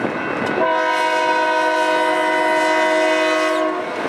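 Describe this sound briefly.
Union Pacific diesel locomotives rumbling past on a freight train.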